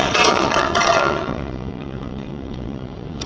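Small hard parts of an adjustable handlebar stem clicking and clattering as the curved washer and bolt are handled and fitted by hand, a quick run of clicks in the first second and a half, then only a couple of faint ticks.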